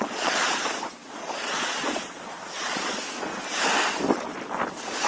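Waves washing on a sandy beach: a steady rushing hiss that swells and eases every second or two.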